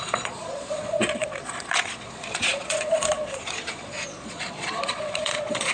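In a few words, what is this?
glass bottle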